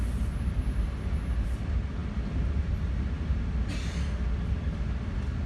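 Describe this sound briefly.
Steady low rumble of a Bombardier MultiLevel passenger car running on the rails, heard from inside the car.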